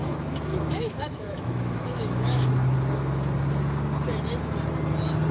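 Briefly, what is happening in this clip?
Heavy truck's diesel engine heard from inside the cab while driving slowly on snow, running steadily with its pitch rising and falling several times as the throttle changes.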